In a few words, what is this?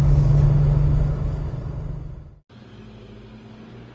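car engine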